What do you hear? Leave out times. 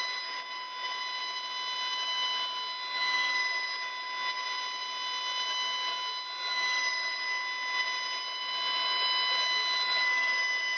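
CNC router running a cut with a steady high-pitched whine, its 1/2-inch ball-nose bit carving a turning Douglas fir leg on the rotary axis, with a light hiss of cutting underneath.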